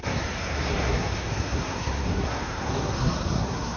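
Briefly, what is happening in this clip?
White quadcopter drone's propellers whining as it hovers close by, its pitch wavering, under heavy wind rumble on the microphone.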